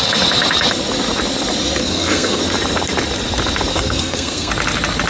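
Propane camp stove burning steadily under a pan of chili with a little water in it, a low rush with simmering, and a rapid even ticking that stops about half a second in.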